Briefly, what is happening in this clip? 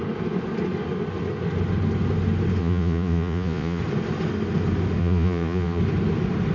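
Kubota rice combine harvester running while it cuts rice, a steady mechanical drone that grows gradually louder as the machine comes closer.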